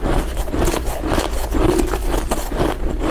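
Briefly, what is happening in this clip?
Mouthfuls of crunchy crushed ice being bitten and chewed close to the microphone: dense, irregular crunching that keeps up without a break.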